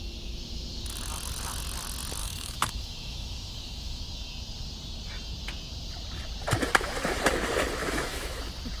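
Steady chorus of crickets. Over it comes a short hiss ending in a sharp click about two and a half seconds in, then a louder scratchy burst with several clicks around six to eight seconds in, as a hooked catfish is fought at the reel and line.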